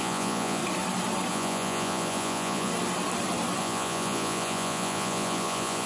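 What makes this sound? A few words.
washing machine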